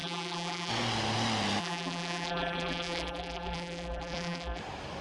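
Turbocharged John Deere pulling tractor's diesel engine running hard under full load. About two to three seconds in its pitch falls away as the throttle comes off at the end of the pull, and it settles to a lower, quieter, uneven run.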